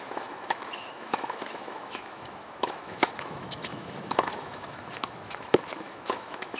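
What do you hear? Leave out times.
Tennis balls striking racquets and bouncing on the court.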